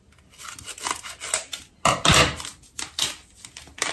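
Foil pouch of dry yeast being cut open with scissors and crinkled in the hand, with the loudest rustle about two seconds in as it is cut.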